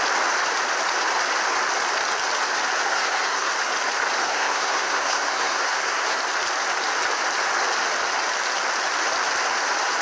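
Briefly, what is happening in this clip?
Rain falling on tree leaves, a steady dense patter.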